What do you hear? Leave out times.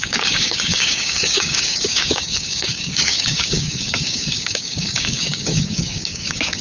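Fish roe adobo sizzling and crackling as it fries in a frying pan.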